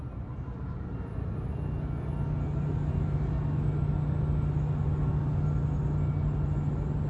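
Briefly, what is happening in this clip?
Steady low drone of a ship's diesel engine running.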